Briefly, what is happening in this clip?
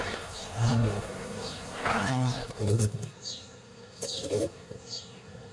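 Hens clucking and a rooster crowing.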